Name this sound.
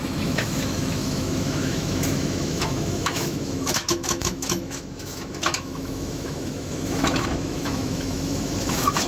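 hydraulic breaker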